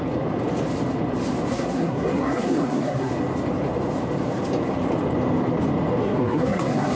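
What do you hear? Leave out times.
Inside a JR Shikoku 2000 series diesel railcar: the steady running noise of its diesel engines, with a constant low hum.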